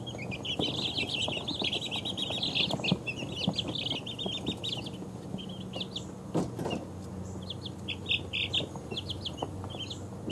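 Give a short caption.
A mixed-breed flock of two-week-old chicks peeping: rapid high chirps come in dense bursts, broken by a few short lulls.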